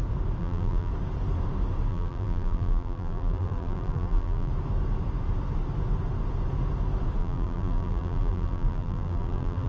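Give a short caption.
2024 Porsche Cayenne on the move at a steady pace: an even, low rumble of engine and road noise, with no changes in pitch or sudden sounds.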